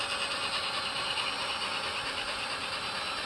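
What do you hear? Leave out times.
Cordless drill boring into clear ice: the motor runs steadily while the bit grinds and chips through the ice.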